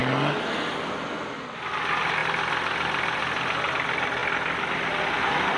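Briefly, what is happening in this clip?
Off-road 4x4 engines revving hard under load as vehicles crawl up a steep dirt trench, the pitch rising and falling again and again.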